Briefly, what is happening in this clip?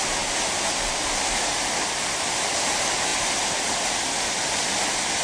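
Waterfall water rushing in a steady, full roar.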